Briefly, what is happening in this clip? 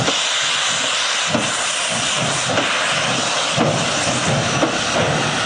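Reading & Northern 425 and CNJ 113 steam locomotives venting steam from open cylinder cocks in a loud steady hiss.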